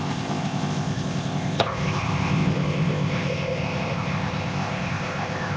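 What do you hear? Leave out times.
Hobart VCM-25 two-speed vertical cutter mixer running empty, its motor and knife shaft giving a steady hum. The hum shifts in pitch and tone several times, with a sharp click at three of the changes.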